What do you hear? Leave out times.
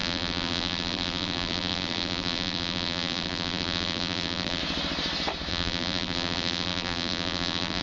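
A stationary diesel engine runs steadily with a fast knocking chug, driving a large circular saw blade that rips lengthwise through a hard coconut-wood log. The blade cutting the wood adds a high, hissing whine over the engine.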